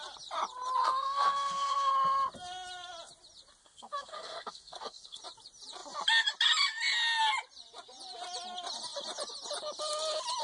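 Chickens clucking and calling, some calls long and drawn out, over the constant high peeping of chicks.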